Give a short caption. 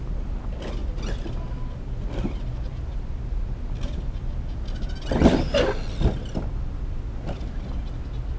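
Electric motor and drivetrain of a Redcat Landslide RC monster truck on a 4S battery, whining up and falling away in several short bursts of throttle.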